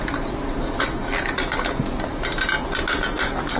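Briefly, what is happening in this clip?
Rhino USA folding survival shovel being handled: light clicks, clinks and knocks from the blade and locking collar as the parts are turned and shifted.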